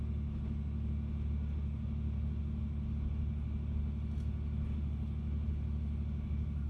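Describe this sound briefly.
Diesel railcar's engine running under power, heard inside the passenger cabin as a steady low drone.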